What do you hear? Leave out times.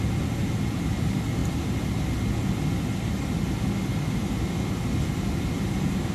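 Airliner jet engines heard from inside the cabin: a steady low rumble with a faint high whine while the plane holds on the runway.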